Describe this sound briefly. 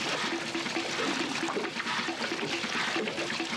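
Water splashing and churning at the side of a boat as sharks thrash at the surface, tearing at hooked fish, with a faint low hum coming and going underneath.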